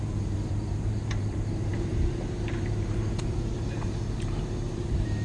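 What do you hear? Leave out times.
Steady low hum of heavy construction machinery running at a bridge-building site.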